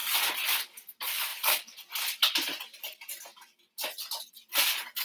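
Rummaging through a kitchen cupboard: an irregular run of rustling, scraping and light knocks as jars and packets are moved about in the search.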